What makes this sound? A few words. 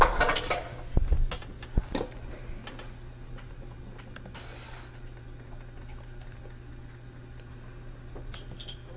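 handling noise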